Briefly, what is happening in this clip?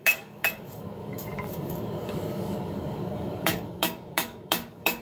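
Hand hammer blows on red-hot 80CrV2 steel over a 66 lb cast-steel anvil, drawing out a knife blade.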